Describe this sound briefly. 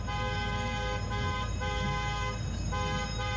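Miniature train's horn sounding a long series of toots of uneven length, a two-note chord, as the train nears a road crossing. A low engine rumble runs underneath.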